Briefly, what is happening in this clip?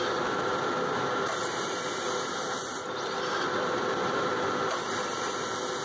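Speedline Vectra Elite wave solder machine running.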